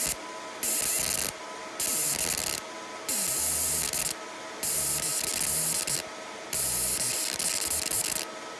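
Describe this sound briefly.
Laser marking machine with a rotary chuck engraving a metal rod in split (segmented) mode.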